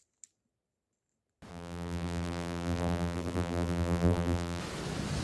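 Heavy rain drumming on a plastic tarp overhead, starting suddenly about one and a half seconds in, with a low rumble that swells and fades in the middle.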